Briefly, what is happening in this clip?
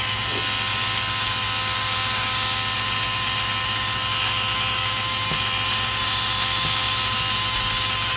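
Small battery-powered electric motor driving a 3D-printed plastic gear transmission, running with a steady whine, with a few sharp clicks along the way.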